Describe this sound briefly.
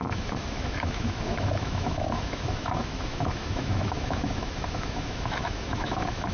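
Irregular clicks and taps of signal crayfish claws and legs on a plastic mesh trap, heard underwater.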